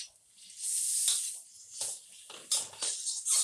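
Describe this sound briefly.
Shrimp and garlic sizzling steadily in butter in a metal wok.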